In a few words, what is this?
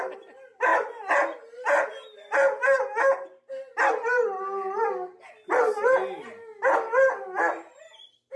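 dog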